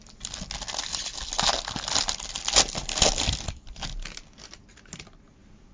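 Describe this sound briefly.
Shiny foil wrapper of a 2020 Bowman Draft baseball card pack being torn open by hand.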